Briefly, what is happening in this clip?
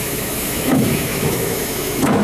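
Pop-riveting on the metal trailing edge of an aircraft wing.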